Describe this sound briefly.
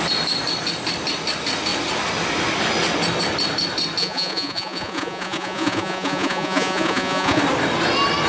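Metal lathe running with a crankshaft spinning in its chuck as it is turned: a steady mechanical clatter.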